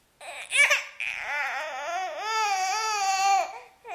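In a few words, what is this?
baby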